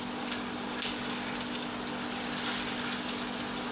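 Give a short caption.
Eggplant slices in a flour-and-egg coating frying in vegetable oil in a frying pan: a steady sizzle with scattered small pops and crackles, over a low steady hum.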